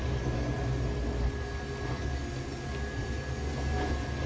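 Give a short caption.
Jackson 6700 track tamper running at work, a steady heavy diesel-and-hydraulic drone with a thin steady whine above it.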